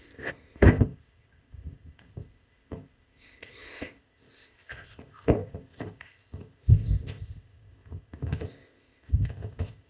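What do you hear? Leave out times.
Small valve parts and a plastic cover clicking and knocking as they are handled and fitted together on a metal bench.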